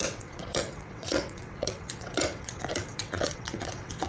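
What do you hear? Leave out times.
German shorthaired pointer gnawing a beef soup bone.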